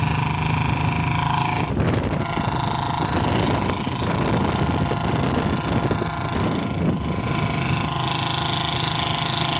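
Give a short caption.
Motorcycle engine running at a steady cruising speed, with wind noise on the microphone.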